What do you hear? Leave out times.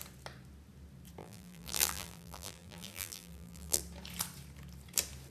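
Hands squishing and kneading a large mass of clear glitter slime mixed with foam beads.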